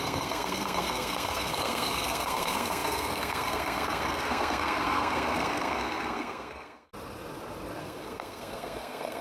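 A pair of small 16mm-scale live-steam locomotives with their coaches running past: steam hissing and wheels rattling on the track, swelling and then fading as the train goes by. It cuts off suddenly, leaving a quieter outdoor hiss with one sharp click a little later.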